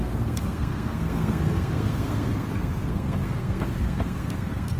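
Steady street traffic noise: motor vehicles running in a continuous low rumble, with a few faint clicks.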